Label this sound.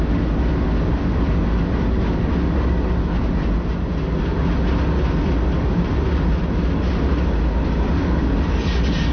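freight train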